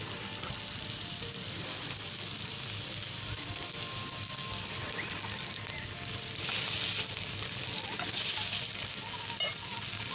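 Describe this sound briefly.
Wild mushrooms sizzling as they fry in a skillet.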